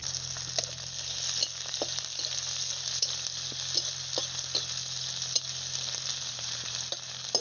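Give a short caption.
Sliced onions sizzling in hot oil in a steel wok, stirred with a flat metal spatula that ticks against the pan. The sizzle drops away and swells up again several times.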